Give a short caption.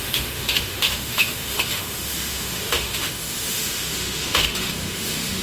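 Noodles stir-frying in a large wok over a gas flame: steady sizzling, with a metal spatula striking and scraping the wok.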